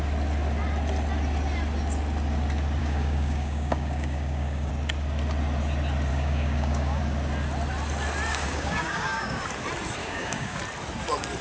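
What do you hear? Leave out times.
Steady low drone of a boat's engine heard from on board.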